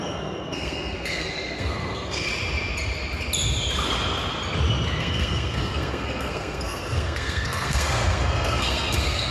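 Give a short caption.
Badminton play on several courts: rackets striking shuttlecocks, shoes squeaking on the court mats, and footfalls.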